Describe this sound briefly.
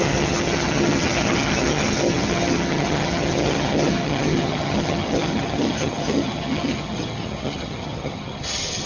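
Freight train passing.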